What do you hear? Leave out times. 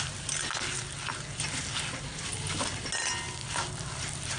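Ground mint-garlic chutney being stirred into a pan of hot tempering oil: a steady low sizzle.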